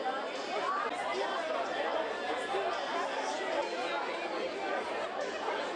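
Crowd chatter: many diners talking at once at banquet tables, a steady hubbub of overlapping conversation in a large hall.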